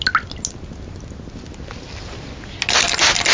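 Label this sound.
abrasive rubbing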